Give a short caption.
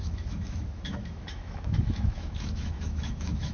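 Fillet knife sawing back and forth between a flounder fillet and its skin, the blade scraping on the cutting board as the skin is taken off.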